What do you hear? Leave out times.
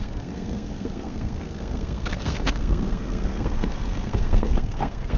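Mountain bike ridden over rough trail: a heavy wind rumble on the microphone with scattered rattles and knocks from the bike.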